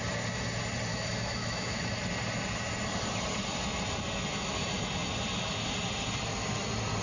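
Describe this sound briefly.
Jet aircraft engines running, a steady drone with a thin high whine and a low hum, holding level without building or fading.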